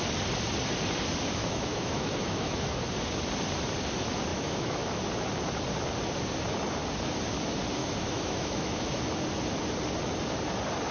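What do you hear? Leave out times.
Loud, steady rush of wind over the microphone of a motorcycle at highway speed, about 85 to 110 km/h.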